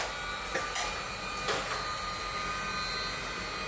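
Handheld heat gun blowing steadily with a faint whine, heating vinyl wrap film to work out air bubbles. Three short clicks come in the first two seconds.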